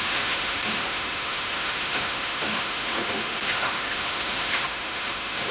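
Chicken mince and chopped vegetables sizzling in a non-stick frying pan over high heat while a black plastic slotted spatula stirs through them, with a steady hiss and a few sharp scrapes and knocks of the spatula against the pan, the clearest about half a second in and about three and a half seconds in.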